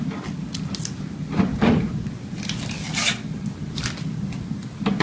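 Protective plastic film being peeled off a new HP LaserJet 400 M475dw printer, with short crinkles and rustles and a few sharp plastic knocks from the printer's panels and lid. The loudest knock comes near the end.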